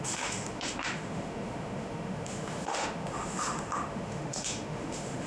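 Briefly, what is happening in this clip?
Handling noises from a handheld massager: scattered light clicks, knocks and rustles as it is turned over and fiddled with.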